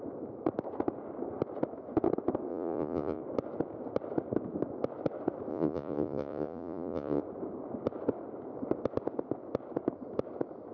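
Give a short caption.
Fireworks and firecrackers going off all around at once: many distant bangs merge into a steady din, with frequent sharp cracks standing out throughout.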